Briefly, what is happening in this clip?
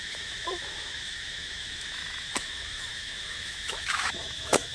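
Steady chorus of frogs and insects, two constant high tones, with repeated splashes and sloshing of water from wading in the shallow flooded field.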